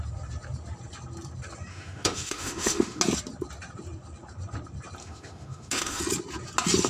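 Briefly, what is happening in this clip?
A utensil stirring chicken curry in a stainless steel pot, scraping and clinking against the metal in three short bouts.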